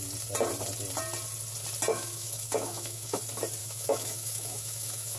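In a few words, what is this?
frying food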